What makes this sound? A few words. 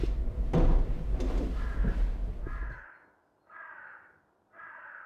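crow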